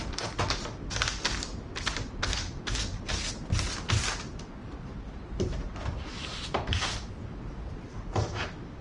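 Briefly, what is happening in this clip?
Baking paper rustling and crinkling in several long swishes as it is handled.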